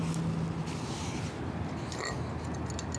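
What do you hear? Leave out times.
Steady low hum of a vehicle engine running nearby.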